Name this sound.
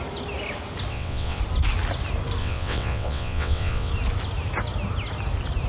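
bird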